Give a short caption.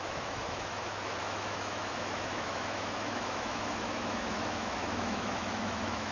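River water rushing steadily over and around boulders in shallow rapids.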